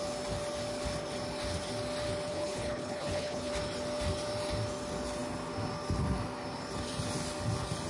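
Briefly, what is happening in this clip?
Kärcher carpet-cleaning vacuum running steadily with a constant whine. Irregular low bumps and rubbing come from the nozzle working the carpet.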